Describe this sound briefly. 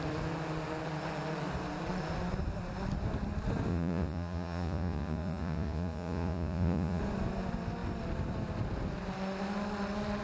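Blade 350 QX2 quadcopter's brushless motors and propellers whirring, heard close from the camera on the drone itself. The pitch rises and falls again and again as the throttle changes.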